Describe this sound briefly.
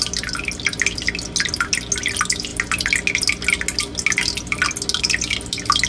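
Turtle tank water trickling and splashing in a constant, irregular patter, like a filter outflow or bubbles breaking the surface, over a steady low hum from the tank's pump.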